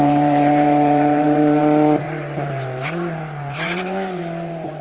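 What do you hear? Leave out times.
VW Golf III rally car's engine running hard at high, steady revs.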